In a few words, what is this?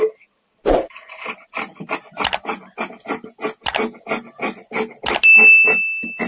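scissors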